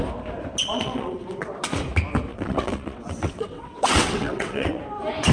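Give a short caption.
Badminton rally: sharp racket strikes on the shuttlecock and thuds of players' shoes on the gym floor, with voices in a large echoing hall.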